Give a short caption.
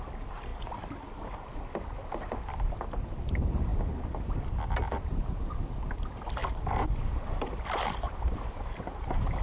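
Wind buffeting the microphone of a kayak at sea: a low rumble that swells and fades, with water against the hull and scattered light knocks and clicks as fishing gear is handled.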